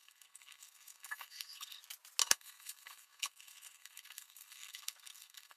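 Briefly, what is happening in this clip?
Rustling and scraping of a black padded filter case being handled and opened.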